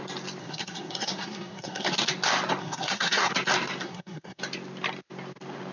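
Trading cards and a shiny pack wrapper being handled, with rustling, crinkling and sliding and a cluster of sharper crinkles between about two and four seconds in, over a faint steady hum.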